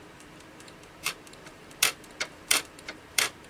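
Soldering iron making sharp, irregular ticks, about two a second, starting about a second in: a weird ticking that doesn't sound healthy. The owner puts it down to the iron not sitting level.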